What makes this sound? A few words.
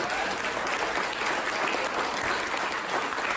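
applause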